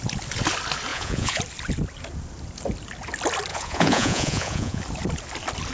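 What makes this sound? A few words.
waves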